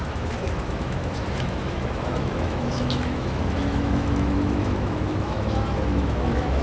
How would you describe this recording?
Town hall square of Tartu Estonia